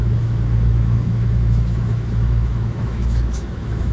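Kintetsu 80000 series Hinotori electric limited express train running, a steady low rumble of wheels on rail and running gear heard from inside the car, with a faint tick about three and a half seconds in.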